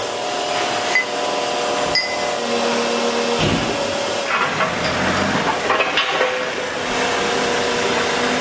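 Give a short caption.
Metalworking factory floor.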